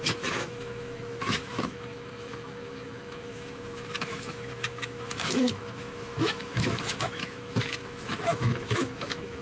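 Scattered light clicks and knocks from a TV circuit board being handled and turned over on a workbench, a few a second apart at most, over a faint steady hum.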